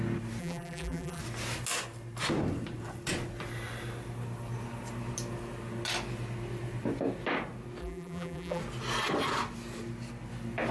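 A hand tool scraping and knocking on wood: a string of separate sharp knocks and short scrapes a second or two apart, with a longer scrape about nine seconds in, over a steady low hum.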